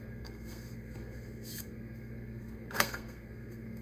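Oracle cards being handled and set on a wooden card stand: a faint brush of card partway through and a single sharp click about three seconds in, over a steady low hum.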